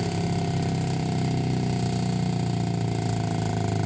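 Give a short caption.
1975 Dodge Big Horn tandem tractor's diesel engine running under way, heard from inside the cab.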